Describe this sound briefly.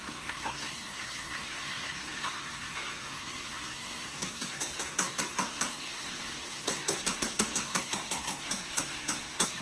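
Breaded chicken breast frying in hot oil in a skillet.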